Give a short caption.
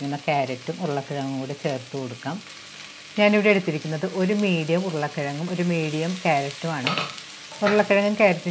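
Chicken and onions sizzling in oil in an open pressure cooker while potato and carrot pieces go in and the mix is stirred, under a voice talking in stretches with short pauses.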